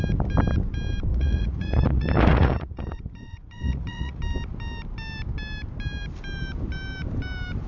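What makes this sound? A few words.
variometer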